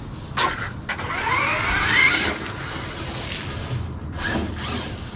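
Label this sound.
RC car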